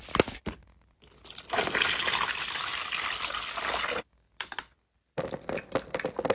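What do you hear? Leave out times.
Drip-coffee making in short clips broken by brief silent gaps: ground coffee scooped into the paper filter with crackly scraping.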